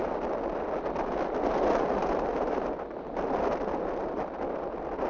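Wind rushing over the microphone in gusts, a steady loud roar that swells and eases every second or so.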